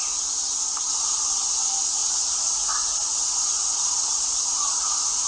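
Steady high-pitched hiss over a faint low hum, with a few faint, thin bird calls: a short rising-and-falling note at the start, another about two and a half seconds in and one near the end.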